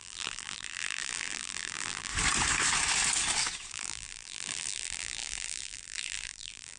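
Dry bamboo culm sheaths and leaf litter rustling and crackling as a sheath is pulled from the undergrowth and handled, in several irregular bursts.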